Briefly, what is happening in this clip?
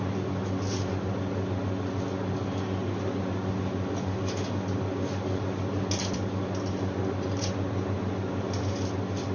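A steady mechanical hum runs throughout, with scattered light metallic clicks and clinks, typical of tools and small parts being handled during a repair.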